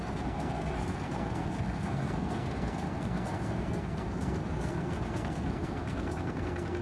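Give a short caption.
Diesel engines of a Kubota DC-93 combine harvester and a single-cylinder two-wheel tractor running steadily at close range.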